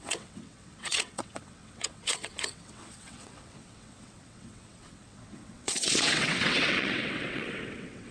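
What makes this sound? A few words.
rifle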